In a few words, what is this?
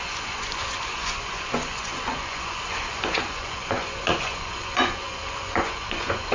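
stirring spoon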